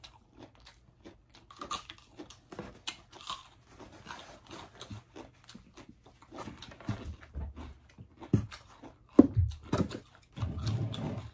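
Close crunching and chewing of food: crisp bites of raw cucumber and chewing of salted crab and rice, a scatter of short crunchy clicks with a few louder wet mouth sounds near the end.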